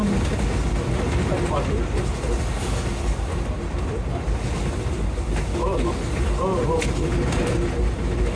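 Steady low rumble of a Volvo B9TL Wright Eclipse Gemini double-decker bus on the move, heard inside the upper deck, with faint voices murmuring in the background.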